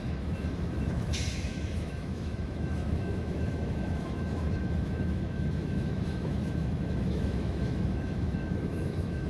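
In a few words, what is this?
freight train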